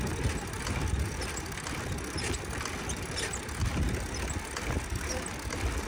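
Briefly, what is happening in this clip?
Bicycle riding heard from a handlebar-mounted camera.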